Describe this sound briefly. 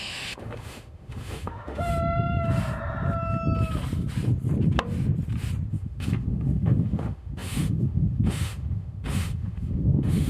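Electric angle grinder with a pad running against a concrete countertop slab, its pitch sagging and recovering as it is pressed into the concrete.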